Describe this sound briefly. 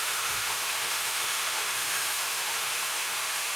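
Chopped raw vegetables frying in hot oil in an aluminium kadai: a steady sizzle.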